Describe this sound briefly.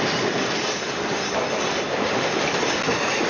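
A passenger train rolling along its rails, with a steady clatter and rumble of wheels.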